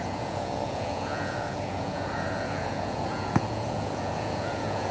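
A basketball bounces once, sharply, on the hard outdoor court about three and a half seconds in. Behind it are repeated short bird calls and a steady background hum.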